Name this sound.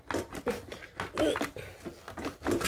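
mixing bowl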